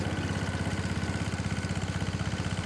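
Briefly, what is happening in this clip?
Apollo mini tractor's engine running steadily while driving a rear rotary tiller through soil, with a steady high whine over the engine note.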